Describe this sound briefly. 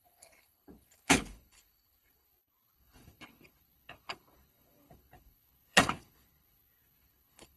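A hand tool striking bamboo.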